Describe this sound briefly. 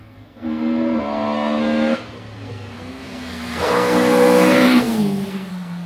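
Hill-climb race car engine revving hard as it comes up the course. The pitch climbs, drops at a gear change, and is loudest as the car passes close.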